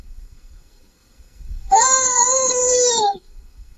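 A child's voice over a video call, holding one drawn-out vowel at a single high, level pitch for about a second and a half, beginning about two seconds in.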